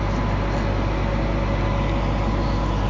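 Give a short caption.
Flatbed tow truck's engine idling steadily.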